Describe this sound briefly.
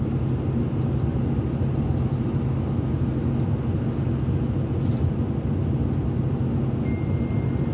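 Steady drone of a minibus engine and tyre noise heard from inside the cabin while driving through a tunnel, with a low, even hum throughout.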